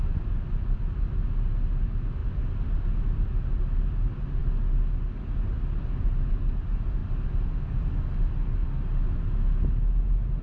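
Steady low road and engine rumble heard from inside the cabin of a Volkswagen Passat being driven.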